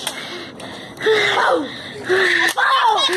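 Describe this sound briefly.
Children's voices talking and calling out, the words indistinct, with a few short clicks.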